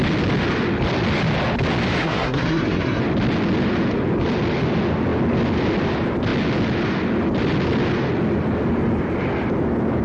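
Soundtrack effect of an aerial bombing: a loud, continuous roar of rushing noise and bomb blasts run together, with no pauses and no single distinct bang.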